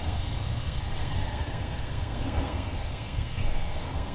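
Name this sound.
turkey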